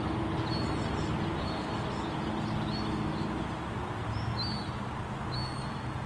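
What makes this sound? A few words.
gull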